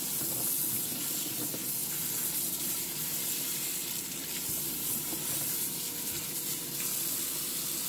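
Cold tap water running in a steady stream onto asparagus spears in a plastic colander in a stainless steel sink, as the spears are rinsed by hand.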